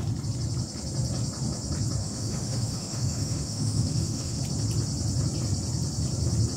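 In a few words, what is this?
insects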